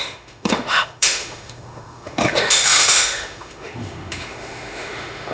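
Steel drive pins for a powder-actuated nail gun clinking and rattling as they are picked out of a cardboard box and handled, a few sharp metallic clicks with a longer clatter in the middle.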